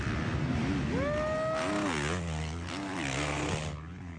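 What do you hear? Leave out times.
A pack of off-road dirt bikes racing at full throttle, many engines revving together with pitches wavering over one another.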